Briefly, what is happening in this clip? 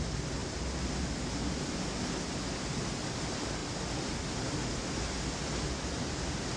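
Waterfall and white-water river at moderate flow, a loud steady rush of falling and churning water.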